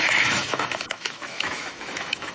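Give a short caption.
Handling noise: a few sharp clicks and taps over soft rustling as the camera or toys are moved about.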